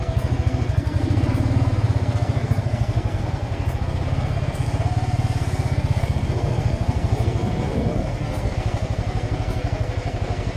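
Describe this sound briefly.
Motorcycle engines running close by, a steady low single-cylinder beat.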